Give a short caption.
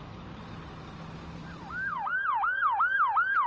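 Ambulance sirens.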